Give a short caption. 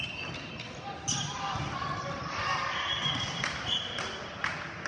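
Volleyball rally on an indoor hardwood court: sharp slaps of hands and arms on the ball.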